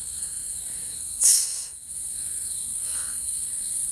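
Steady high-pitched buzzing and trilling of insects in an evening chorus, with a short, loud, hissing noise about one and a half seconds in.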